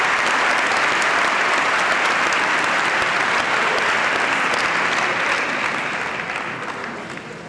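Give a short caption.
Audience applauding in a concert hall.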